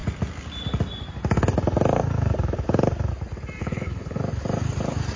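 Bajaj Platina motorcycle's single-cylinder four-stroke engine kick-started, catching about one and a half seconds in. It is blipped twice with the throttle and then settles into an idle.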